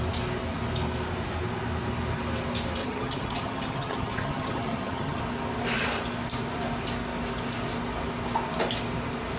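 Dog chewing a piece of celery, making irregular small wet clicks and smacks of the mouth, with a louder smack about five and a half seconds in.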